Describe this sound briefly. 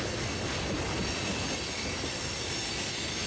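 Freight cars rolling past at close range: a steady rumble of steel wheels on rail with a high squeal from the wheels, as tank cars give way to boxcars.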